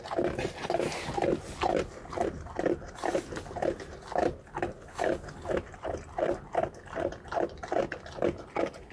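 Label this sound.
dog chewing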